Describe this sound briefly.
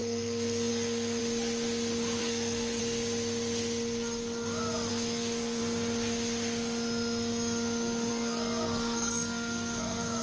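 Haas 5-axis CNC mill back-chamfering with a 3 mm lollipop cutter: a steady machine hum under a hiss of coolant.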